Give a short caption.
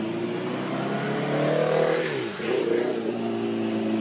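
Motor vehicle engine running and passing by, its pitch drifting up and down.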